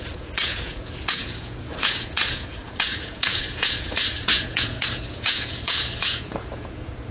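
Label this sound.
knocking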